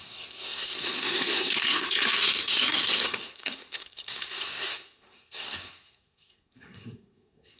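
Frozen strawberries tipped from a plastic bag into a blender jug: the bag crinkles and the hard frozen berries clatter against the jug, loudest about one to three seconds in. A few short, separate knocks and rustles follow as the bag is emptied and put aside.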